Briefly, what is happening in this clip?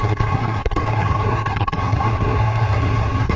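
Diesel freight locomotive running at speed, heard from inside its cab: a steady engine drone with a constant high tone over it, broken by irregular clicks and knocks from the wheels and cab.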